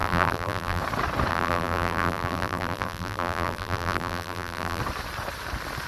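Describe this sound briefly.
Wind buffeting the microphone and the rush of churning wake water on a speedboat under way, a steady loud noise with a deep rumble.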